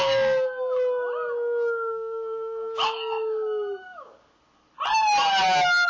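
A pug and a person howling together in long howls that slowly fall in pitch. The howling breaks off about three and a half seconds in and starts again about a second later.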